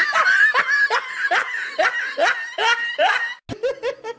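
A man laughing hard and high-pitched: a held squeal, then a quick run of laughs, each one falling in pitch, stopping about three and a half seconds in.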